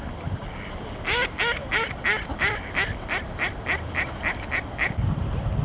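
Mallard quacking: a quick run of about a dozen harsh quacks, roughly three a second, starting about a second in and tailing off slightly.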